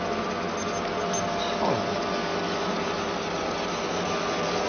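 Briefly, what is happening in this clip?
A CS-F50 50 W fiber laser marking machine running a marking job.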